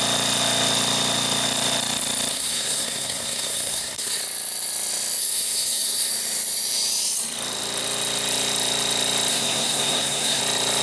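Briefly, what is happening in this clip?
Six-inch bench grinder running, a stainless steel knife blade held against its grinding wheel to grind the edge straight across. The grinding hiss changes several times as the blade is pressed to the wheel and eased off.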